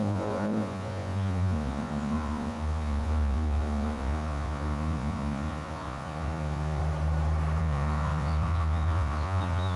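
A low, steady droning hum runs throughout, with a few faint high chirps near the end.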